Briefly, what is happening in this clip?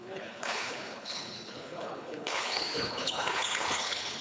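Badminton rally on a wooden gym floor: sneakers squeaking in short high-pitched chirps as the players move, with racket strikes on the shuttlecock, all echoing in a large hall.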